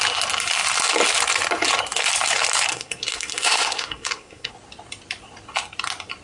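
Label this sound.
pen writing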